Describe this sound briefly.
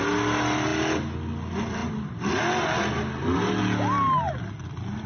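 Monster truck engines revving hard, their pitch climbing and falling again and again.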